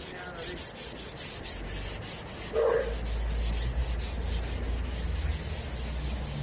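Rubber flatting block with fine wet-and-dry paper rubbed quickly back and forth over a primed van panel, wet-flatting the guide coat, in an even scrubbing rhythm. A single short call about two and a half seconds in is the loudest moment.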